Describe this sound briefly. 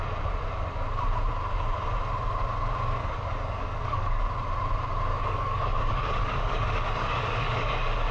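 Honda Hornet 750 motorcycle's parallel-twin engine running steadily as it rides along at road speed, with wind and road rush on the handlebar camera's microphone.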